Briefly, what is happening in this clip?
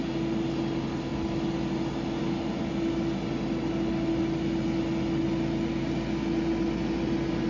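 Billy Goat P2000 stand-on leaf blower running steadily, an engine and fan drone holding one pitch.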